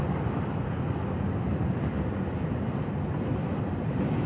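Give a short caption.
Steady running noise inside an HGV lorry cab at motorway cruising speed: the diesel engine's even drone with tyre and road rumble, holding a constant speed on cruise control.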